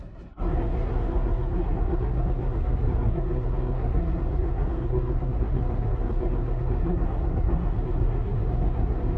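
An engine cuts in abruptly about half a second in and runs steadily, a constant drone with a low rumble.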